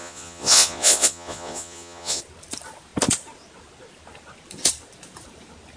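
Footsteps crunching through dry twigs and leaf litter on a forest floor: a handful of irregular steps and snaps, the sharpest about half a second in, with a pause of over a second before a last step near the end.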